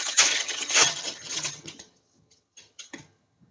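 Foil trading-card pack wrapper crinkling as it is torn open for about two seconds, followed by a few light clicks as the cards are handled.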